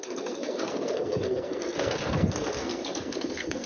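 Domestic pigeons cooing in a loft: several low coos overlapping, with scattered light clicks and rustles.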